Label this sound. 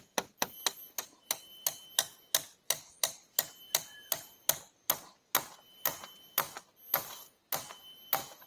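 knocking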